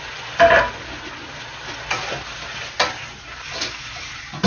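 Beef cubes sizzling as they brown in hot oil in a wok. A few short knocks and scrapes cut through, the loudest just under a second in.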